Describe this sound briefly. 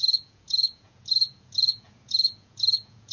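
Male field cricket calling.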